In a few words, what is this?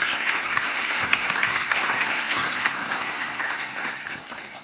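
applause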